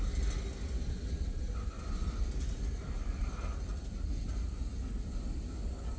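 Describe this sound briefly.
Freight cars of a mixed manifest train rolling past: a steady low rumble of steel wheels on rail, with a few brief knocks.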